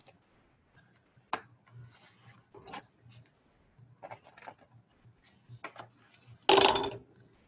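Light rubbing and tapping of hands handling a cardboard tube studded with toothpicks. There is a sharp click about one and a half seconds in, and a louder rustle lasting about half a second near the end.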